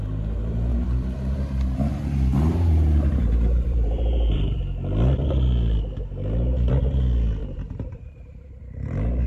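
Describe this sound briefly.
Ford Sierra Cosworth's turbocharged four-cylinder engine revving up and dropping back again and again as the car is driven through the gears.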